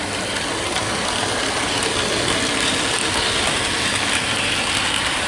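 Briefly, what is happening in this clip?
HO-scale model train rolling close past: its wheels rattle and click over the track.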